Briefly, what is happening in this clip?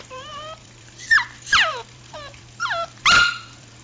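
Cavachon dog whining and yipping in excitement at the prospect of a walk: a run of high-pitched yelps that fall in pitch.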